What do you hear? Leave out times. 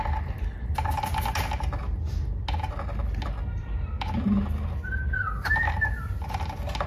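Cockatiels shuffling and pecking inside a wooden nest box: irregular clicks and scratches.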